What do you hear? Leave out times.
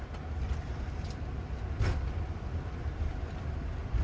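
Boeing 747-8 Freighter touching down, heard from the cockpit.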